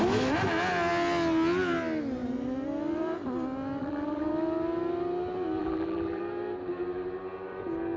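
Two sport motorcycles launching off a drag-strip start line at full throttle, engines revving up through the gears, the pitch climbing and then dropping at each of several upshifts. The sound is loudest at the launch and fades as the bikes pull away down the strip.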